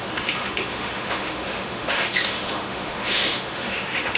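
Person slurping instant black-bean noodles (jjapaguri) and chewing wetly. Two louder slurps come about one and a half seconds in and again about three seconds in.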